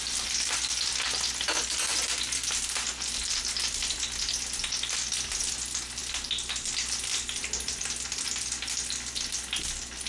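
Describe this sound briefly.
Frozen king-size dumplings sizzling in oil in a frying pan, a steady hiss with small crackles, as they are turned with chopsticks.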